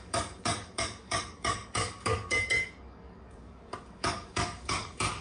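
Knife chopping on a board in quick, even strokes, about three knocks a second, in two runs with a pause of about a second and a half between them.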